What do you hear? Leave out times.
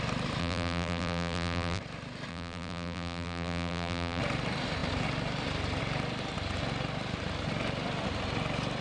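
Engine of an old walking tractor running under load, driving a rear rotary tiller through dry soil with a steady low pulsing beat.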